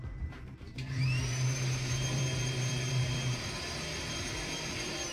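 Small handheld electric blower switched on about half a second in. Its motor whine rises quickly to a steady high pitch over a rush of air, holds steady, then falls away as it winds down near the end.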